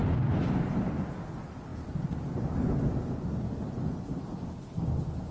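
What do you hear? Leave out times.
Rolling thunder rumbling in several swells over a light hiss of rain.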